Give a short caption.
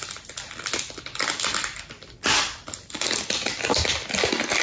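Clear plastic wrapping crinkling as it is pulled off a speed cube.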